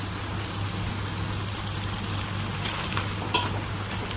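Rice-flour nachos chips deep-frying in hot oil in a kadai: a steady sizzle, with a couple of faint clicks about three seconds in.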